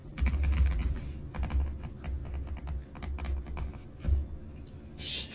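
Fingertips tapping and scratching on a cellophane-wrapped cardboard box: a run of quick, light taps and scrapes with soft dull thuds, one sharper knock about four seconds in, and a short hiss near the end.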